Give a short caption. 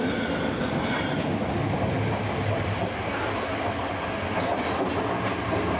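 Ganz-MÁVAG diesel multiple unit running, heard from inside the carriage.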